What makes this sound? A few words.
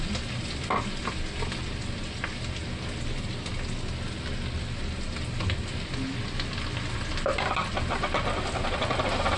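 frying food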